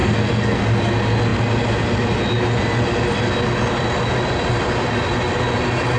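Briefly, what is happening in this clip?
Freight train of coal hopper cars rolling past on the rails: a steady rumble of wheels with a continuous high-pitched wheel squeal made of several steady tones.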